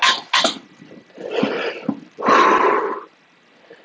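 A man breathing out hard through the mouth twice, the second breath longer and stronger, against the burn of a superhot Dorset Naga pepper. A few sharp clicks come at the very start.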